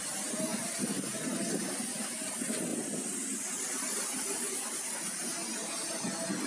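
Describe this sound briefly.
Bobcat T40180 telehandler's engine running while its front-mounted rotary sweeper brush sweeps a paved road. The engine noise and the brush's hiss blend into one steady sound.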